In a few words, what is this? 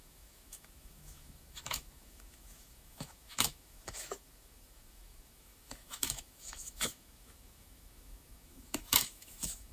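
trading cards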